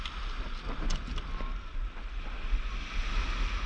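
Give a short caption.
Wind buffeting the microphone over small waves washing onto a sandy beach, with a few light clicks.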